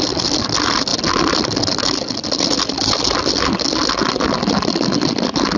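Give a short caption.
Cyclocross bike rattling and clattering over a bumpy dirt course, heard through a camera mounted on the bike, with tyre and wind noise; the rattling grows louder in rougher stretches.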